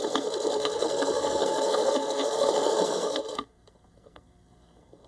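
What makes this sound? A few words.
sewing machine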